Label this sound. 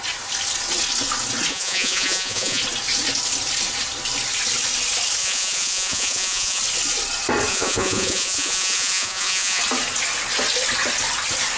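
water tap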